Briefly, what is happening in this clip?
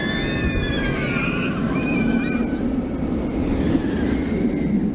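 Steel hyper roller coaster train running along its track with a steady roar.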